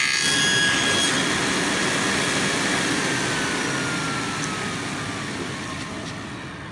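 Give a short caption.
SawStop table saw with a dado head stack running while finger joints are cut through boards held upright in a jig.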